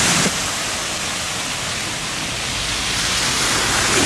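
Steady rushing hiss of rain and floodwater, a little louder for the first half second and then dropping abruptly to an even level.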